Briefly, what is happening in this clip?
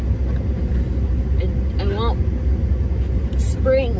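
Steady low rumble inside a car's cabin, even in level throughout, with short snatches of faint speech now and then.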